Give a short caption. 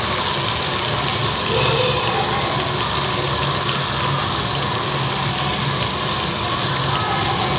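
Ring doughnuts frying in a pan of oil over low heat, with a steady sizzle.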